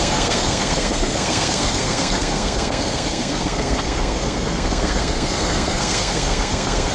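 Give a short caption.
Heavy rain and city street traffic: a steady hiss of rain and tyres on wet road.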